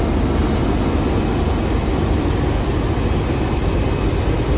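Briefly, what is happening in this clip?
Scania truck's diesel engine idling steadily, muffled and dull as heard from inside the cab.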